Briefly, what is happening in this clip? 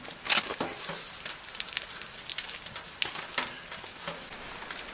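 Codfish cakes sizzling faintly in a lightweight pan on a wood stove top, with irregular crackles and clicks from crinkling tin foil being handled.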